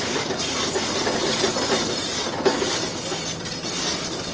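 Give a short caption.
Excavator tearing out railway track: steel rails and track parts scraping and clattering in three long spells, full of sharp clanks.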